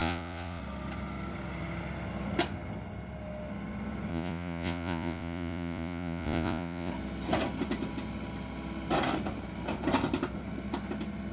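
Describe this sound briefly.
2012 John Deere 85D midi excavator's diesel engine running steadily under hydraulic load as the machine swings and works its boom.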